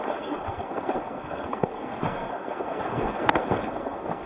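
Shallow creek water rushing and gurgling over rocks and around logs, a steady wash of running water. A small click comes about three and a half seconds in.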